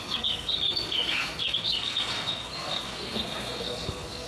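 Small birds chirping: a quick run of short, curling high notes for the first two seconds or so, then a thin steady high note that fades out near the end.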